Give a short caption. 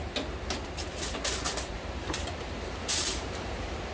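Light taps and clicks of food being handled on a wooden cutting board.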